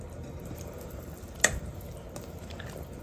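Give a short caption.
A metal ladle stirring soup in a stainless steel pot, clinking against the pot now and then with faint sloshing of broth.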